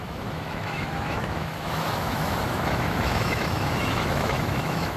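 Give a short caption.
Vehicle driving along, heard from inside the cab: a steady low engine and road drone.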